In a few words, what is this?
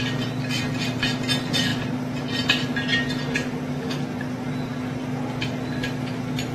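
soldering iron stand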